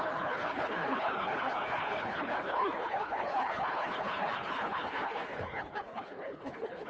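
Studio audience laughing: many people at once in a long, loud burst of laughter that dies away over the last few seconds.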